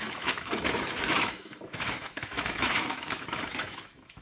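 Loud, crinkly rustling as a paper shop receipt and shopping bags are handled, dying down near the end.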